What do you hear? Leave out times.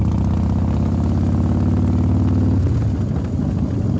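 Motorcycle engine running on the move, with heavy wind rush for the first part.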